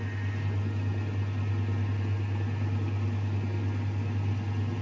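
Metalworking lathe running steadily with a strong, even low hum, set up to turn the taper on the tread of a steel locomotive driving wheel.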